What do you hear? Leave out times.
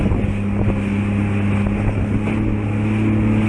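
Sea-Doo GTR-X 230 jet ski's supercharged Rotax three-cylinder engine running hard over open-sea swells, heard from on board. The engine note holds steady.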